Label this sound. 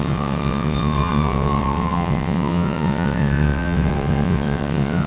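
siren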